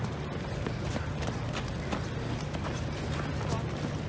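Running footsteps on paving, an even beat of just under three steps a second, with the jolts of a camera carried by a runner.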